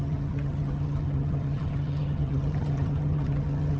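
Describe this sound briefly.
Volvo FH 500 truck's 13-litre six-cylinder diesel engine running under way, heard from inside the cab as a steady low drone.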